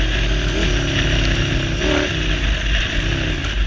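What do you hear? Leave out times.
Suzuki SV1000's 90-degree V-twin motorcycle engine in an off-road buggy, driven hard. Its note repeatedly rises and falls as the throttle is opened and closed and the gears change.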